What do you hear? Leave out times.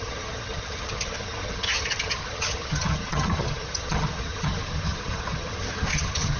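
Kitchen knife dicing an onion on a plastic chopping board: irregular sharp taps of the blade striking the board, some in quick runs, over a steady low hiss.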